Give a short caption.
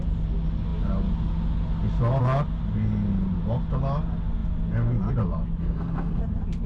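Steady low drone of a coach's engine and road noise heard from inside the cabin as it drives along an expressway.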